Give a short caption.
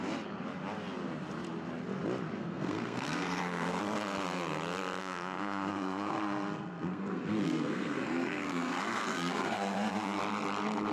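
Several motocross bike engines revving as the bikes race past, the pitch climbing and falling with each throttle change and gear shift.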